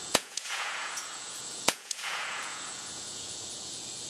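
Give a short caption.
Three shots from a Ruger 10/22 .22 LR rifle firing CCI standard-velocity rounds.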